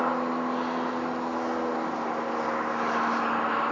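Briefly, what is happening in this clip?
Electrasport R/C airplane's brushless electric motor and 5x4.5 Gunther propeller whining steadily in flight.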